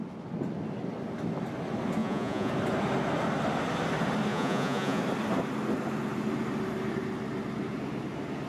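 InterCity 125 train departing, with the coaches rolling past and then Class 43 power car 43306 going by close, its MTU diesel engine running. The rumble swells about one and a half seconds in, is loudest as the power car passes, and eases a little near the end.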